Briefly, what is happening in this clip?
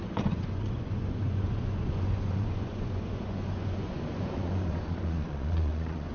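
Low rumble of wind and riding noise on a chest-mounted GoPro while cycling.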